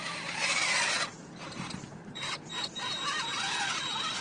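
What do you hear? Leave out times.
Electric motor and geared drivetrain of a Traxxas Summit RC rock crawler whining under throttle in low gear as it climbs over rocks, with a steady high whine and a wavering lower gear note.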